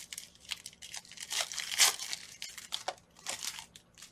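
A foil-wrapped Panini Prizm football card pack being torn open by hand, its wrapper crinkling and crackling in a fast run of small crackles, loudest about two seconds in and fading out near the end.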